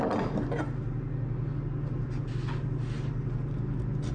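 Metal utensils clattering in a stainless kitchen sink as a knife is picked out, a few sharp knocks about a quarter second in, over a low steady hum. Near the end, light crisp crunches as the knife starts into a bell pepper on the counter.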